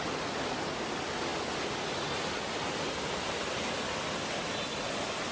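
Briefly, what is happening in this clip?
A waterfall in heavy flow, with a loud, steady rush of falling water.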